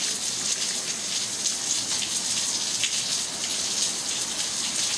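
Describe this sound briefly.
A steady hiss like falling rain.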